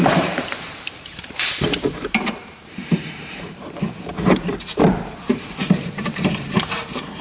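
Small metallic clicks, taps and scrapes of hands and pliers working the handbrake cable off the rear brake caliper of a VW Golf 5, scattered and irregular, the loudest about five seconds in.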